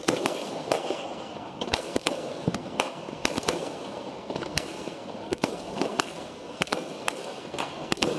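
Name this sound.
fireworks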